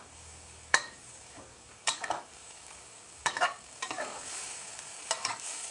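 A metal spatula scraping and tapping against a wok as mushrooms, minced pork and leaves are stirred, a stroke every second or so, over a steady faint sizzle from the simmering curry.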